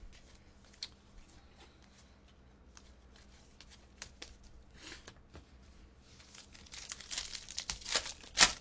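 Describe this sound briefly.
Trading-card pack wrapper being torn open and crinkled, with the cards handled in between.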